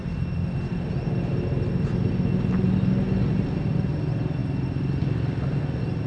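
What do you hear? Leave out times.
Outdoor ambience.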